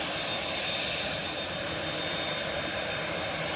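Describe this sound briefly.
Jet engines of a Japan Airlines Boeing 787-9 running loud and steady, with a thin high whine over the rush of the engines.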